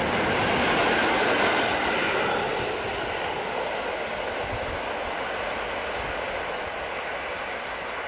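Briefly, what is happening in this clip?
EN57 electric multiple unit running past close by.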